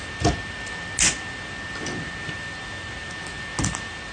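A few sharp plastic clicks and taps as K'nex pieces are picked up and handled on a wooden tabletop, the loudest a little over a second in.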